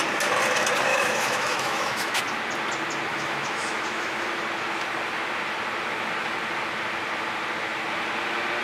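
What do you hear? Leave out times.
Steady background hum.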